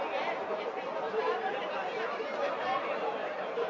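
Several voices talking and calling out over one another: players and spectators at an amateur football match.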